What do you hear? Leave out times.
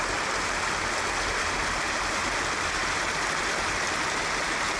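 Steady rushing of stream water.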